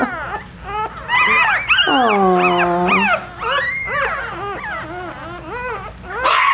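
One-week-old Coton de Tulear puppies squealing and whimpering in a string of short, high-pitched cries. About one and a half seconds in, one longer cry slides down in pitch. There is a brief rustle near the end.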